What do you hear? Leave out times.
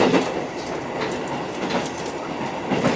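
Running noise inside a JR Central KiHa 85 series diesel railcar, car KiHa 84-302, powered by two Cummins diesel engines.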